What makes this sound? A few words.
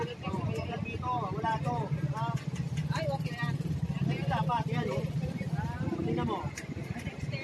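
engine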